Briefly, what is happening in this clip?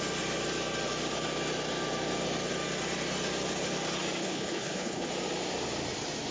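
Wood-Mizer LT40 bandsaw sawmill ripping along the edge of a pine slab stood on end.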